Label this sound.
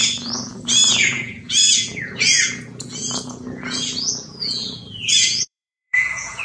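bird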